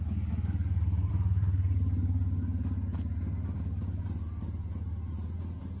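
A motor engine running with a steady low hum. It grows louder about one to two seconds in, then slowly eases off.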